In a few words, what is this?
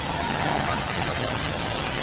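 factory machinery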